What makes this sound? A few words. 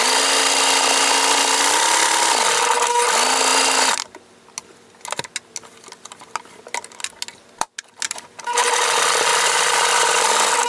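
sewing machine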